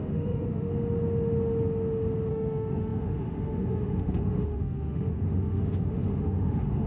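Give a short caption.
Airliner cabin noise on final approach and landing.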